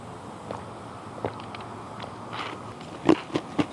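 Ice being bitten and crunched close to the microphone: a few sharp crunches, sparse at first, then the loudest three in quick succession near the end.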